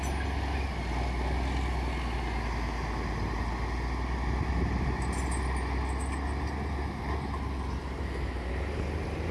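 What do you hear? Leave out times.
Diesel engines of heavy four-wheel-drive tractors running steadily under load as they move a fishing boat over the beach sand.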